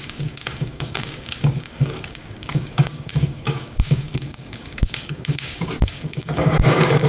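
Mustard seeds popping and crackling in hot oil in a small tempering pan while grated coconut and curry leaves fry, with a spoon stirring. The seeds are spluttering as the coconut browns, and a few sharper pops stand out in the second half.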